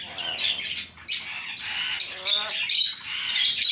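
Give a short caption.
Black-capped lory screeching: loud, harsh, high-pitched calls in quick runs with short pauses between them.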